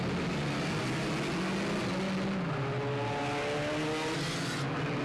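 Several small hatchback race cars running together as a pack, their engines revving at different pitches, with one engine note climbing in pitch over a couple of seconds midway.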